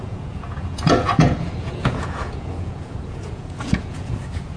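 A few light clicks and knocks of metal transmission parts being handled: the servo assembly in its compressor clamp tool, drawn out of the bore and set down. There are two knocks close together about a second in, another about two seconds in and a last one near the end.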